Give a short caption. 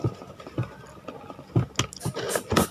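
A person chewing honeycomb close to the microphone: irregular wet mouth clicks and chewing noises.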